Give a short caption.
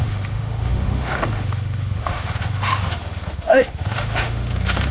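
Small underbone motorcycle engine idling steadily.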